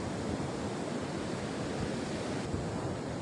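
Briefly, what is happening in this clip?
Ocean surf breaking on the shore, a steady rushing wash of noise with wind on the microphone.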